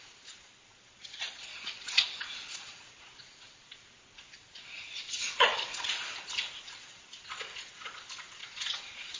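Bull terrier slowly chewing pieces of carrot, with faint, scattered crunches and mouth clicks; the loudest crunch comes about five and a half seconds in.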